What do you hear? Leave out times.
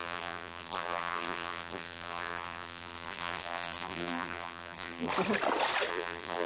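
Water simmering in a wok over a wood fire, with a few sharp knocks of a wooden spatula against the pan and a thin steady high tone behind.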